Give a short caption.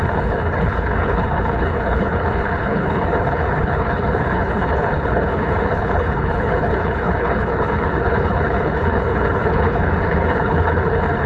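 Polaris Sportsman 570 ATV's single-cylinder engine running steadily under way, heard from a camera mounted on the machine, with the rumble of riding.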